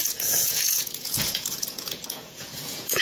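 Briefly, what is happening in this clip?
Scattered soft clicks and rustles of small toy pieces being handled in a plastic bowl.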